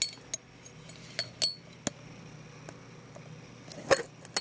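Scattered light clicks and clinks of a green plastic stick knocking against a clear plastic container, unevenly spaced, the loudest about four seconds in.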